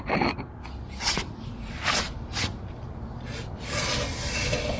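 Handling noise close to the microphone: a few light knocks, then a longer scraping rub about four seconds in, as a mechanical bathroom scale is set under an aircraft wheel on a concrete floor.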